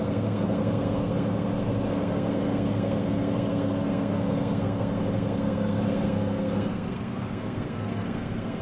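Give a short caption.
Scania R114 380 truck's 11-litre straight-six diesel running, heard from inside the cab.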